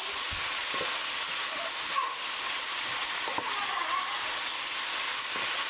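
Beef and snow pea stir-fry sizzling steadily in a stainless steel skillet, with a few soft scrapes from a wooden spatula stirring it.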